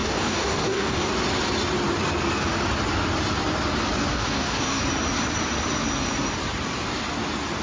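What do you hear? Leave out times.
MP 73 rubber-tyred metro train running into the station and slowing.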